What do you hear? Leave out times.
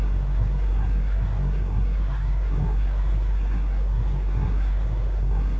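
A steady low hum with a faint hiss above it, unchanging, and a few faint ticks now and then.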